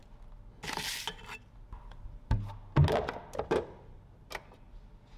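Plastic parts of a drip coffee maker being handled and clicked into place: a brief rustle about a second in, then a few sharp knocks and clicks.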